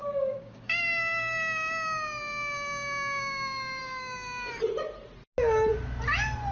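Tabby cat giving two long, drawn-out yowling meows, each held for a few seconds and slowly falling in pitch. About five seconds in, the sound breaks off, and short swooping calls follow.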